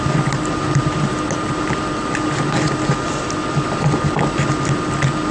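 Irregular small clicks and taps of plastic and spring steel as a coiled recoil-starter spring is pressed and hooked into a brushcutter's plastic recoil case by hand.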